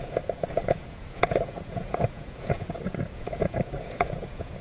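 Footsteps crunching through dry brush and leaves, an irregular run of short crunches and rustles close to the microphone.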